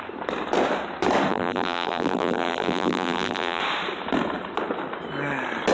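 Fireworks going off: a string of sharp bangs from about half a second in, a stretch of dense crackling in the middle, and a few more bangs, the loudest near the end.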